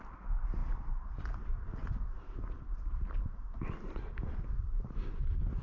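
Footsteps of a person walking on an asphalt parking lot, an irregular run of light steps.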